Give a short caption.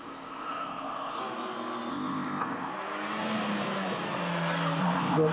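Citroën Saxo N2 rally car's four-cylinder engine revving hard through corners on a tarmac stage, its pitch rising through the gears and dropping sharply on lift-off and downshifts. The pass repeats several times as the shots change.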